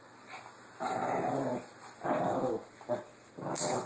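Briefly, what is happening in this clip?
Small fluffy dog growling in play while it tussles with a plush toy, in short irregular bursts with a few quiet gaps.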